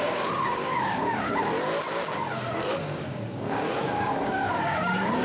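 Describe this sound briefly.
Nissan Silvia S14 drift car sliding with its rear tyres squealing in a long, wavering high whine, the engine revving hard underneath in repeated rising sweeps as the throttle is worked.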